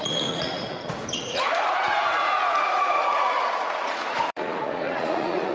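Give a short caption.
Basketball bouncing on a hardwood gym floor during play, under a steady mix of spectators' and players' voices and shouts echoing in a large hall.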